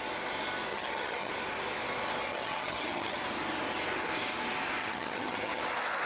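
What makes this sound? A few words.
turboprop engine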